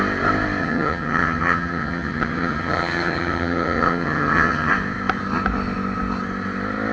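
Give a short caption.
Dirt bike engine running under way, its pitch rising and falling as the throttle is opened and closed.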